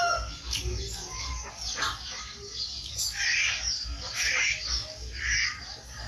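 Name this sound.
rooster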